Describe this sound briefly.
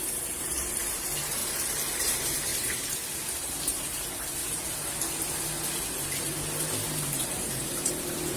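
Water pouring in a thin stream into the stainless steel bowl of a spiral dough mixer, splashing into the water already pooled there as the bowl fills.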